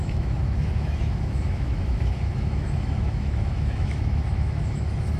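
Low, steady rumble of wind buffeting the microphone, with a few faint high chirps now and then.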